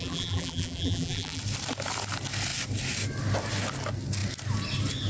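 Hands crushing and crumbling lumps of compacted sand: a gritty crunching made of many short crackles, with a low hum underneath.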